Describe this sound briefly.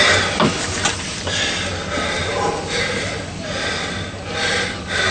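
Strained breathing and low, indistinct voices during an arm-wrestling pull.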